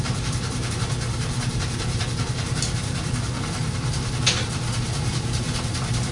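Boar-bristle shaving brush (Semogue 830) swirled quickly and continuously on a hard puck of Mitchell's Wool Fat soap in a ceramic bowl, loading the brush, over a steady low hum.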